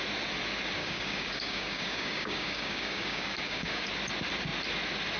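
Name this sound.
computer mouse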